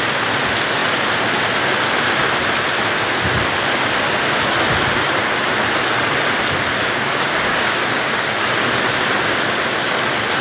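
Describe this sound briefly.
Heavy rain falling steadily on a hut's corrugated roof and the ground around it, a dense unbroken hiss of rain.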